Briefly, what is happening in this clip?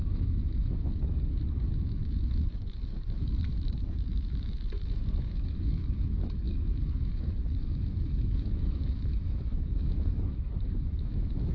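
Bicycle riding over a brick-paved towpath, heard from a handlebar-mounted camera: a steady low rumble of wind on the microphone and tyres rolling on the bricks, with scattered light knocks.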